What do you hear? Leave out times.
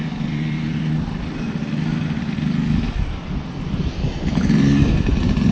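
A motor engine humming steadily.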